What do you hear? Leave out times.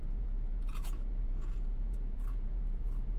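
Someone biting and chewing crunchy chips: a few sharp crunches.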